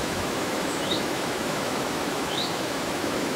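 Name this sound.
bird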